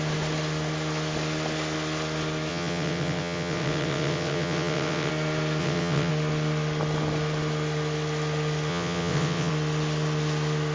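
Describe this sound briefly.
A small boat's engine running steadily at constant speed: a loud, even, low hum with several steady tones above it that do not change pitch.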